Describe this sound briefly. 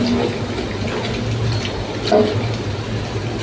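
Hot oil in a kadhai, faintly bubbling and dripping back from fried snack sticks drained in a wire strainer over the pan. A few short clinks of the steel slotted skimmer against the strainer and pan.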